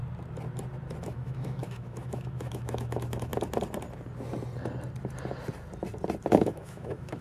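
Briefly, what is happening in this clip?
Light clicks and taps of fuel hoses being handled and pushed into the mouth of a fuel can.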